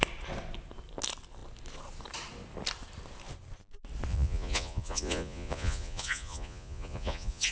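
A person biting into and chewing a sesame-topped, cream-filled bun, heard close up: scattered sharp crunchy clicks among the chewing.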